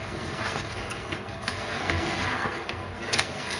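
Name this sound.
sponge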